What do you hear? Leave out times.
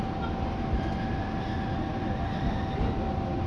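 Cabin noise of a diesel railcar under way: a steady low rumble from the engine and the wheels on the track, with a steady whine running through it.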